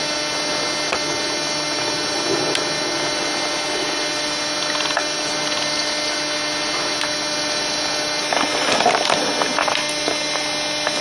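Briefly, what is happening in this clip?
Steady electrical hum with several faint steady tones, broken by a few sharp single clicks and several short spells of rustling.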